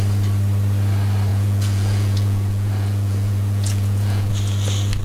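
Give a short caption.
A steady low hum throughout.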